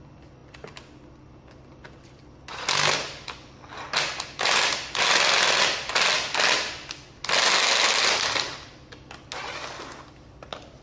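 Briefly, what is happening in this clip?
Makita TD110D 12-volt cordless impact driver hammering as it loosens screws.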